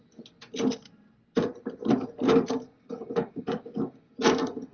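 Large channel-lock pliers turning a dipstick adapter nut loose on a steel oil pan: a run of short, irregular metallic clicks and scrapes as the jaws bite, turn and are reset on the nut.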